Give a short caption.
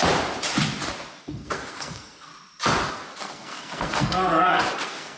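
Plastic wrap and cardboard packaging being cut and torn off boxed car-lift parts.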